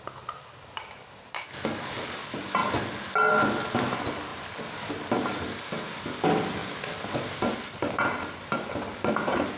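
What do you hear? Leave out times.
Wooden spoon tapping and scraping in an aluminium karahi as chopped onions and ginger-garlic paste are stirred.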